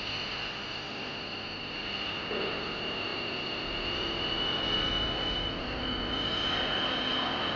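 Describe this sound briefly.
Lockheed F-117 Nighthawk's twin General Electric F404 turbofans running as the jet taxis: a steady high-pitched turbine whine over a rushing jet noise, the whine edging up slightly in pitch late on.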